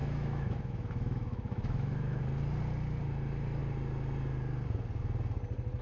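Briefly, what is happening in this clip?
ATV engine running steadily while riding along a trail.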